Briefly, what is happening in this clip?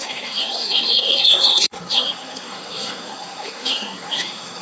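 Small songbirds chirping and tweeting in many short, separate calls, with a faint steady hum underneath.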